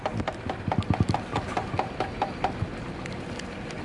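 Scattered hand-clapping from a small group of people, dense for the first two to three seconds and then dying away.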